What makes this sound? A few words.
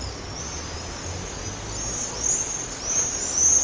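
blackbird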